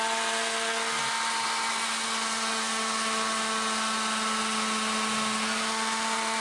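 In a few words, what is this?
detail sander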